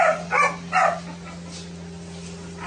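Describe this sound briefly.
A dog barking in short quick runs.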